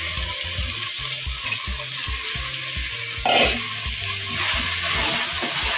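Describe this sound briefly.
Chopped vegetables sizzling in hot oil and tomato masala in a pressure cooker as they are tipped in and stirred with a wooden spatula.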